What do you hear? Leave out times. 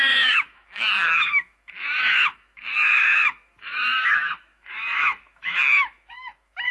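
Domestic ducks calling again and again.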